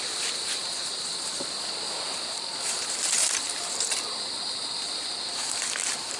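A steady, high, faint trill of night insects, with footsteps crunching through leaf litter and brush twice, about three and five and a half seconds in.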